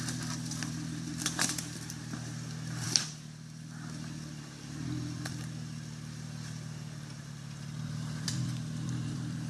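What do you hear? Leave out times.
Jeep Wrangler engine running steadily at low revs as the vehicle crawls up a rocky track, with scattered short knocks and crackles from tyres and chassis on the rock.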